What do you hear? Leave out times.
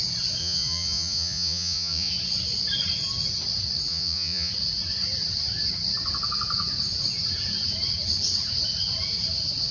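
Forest insects (crickets or cicadas) droning in one steady high-pitched band, with short bird chirps scattered over it and a low steady rumble beneath.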